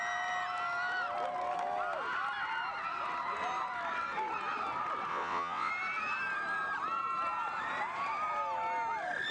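A group of teenage girls screaming and cheering together in celebration of a win, many high voices shouting over one another without a break.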